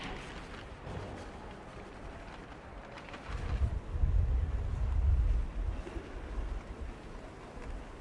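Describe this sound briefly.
Wind buffeting the microphone outdoors.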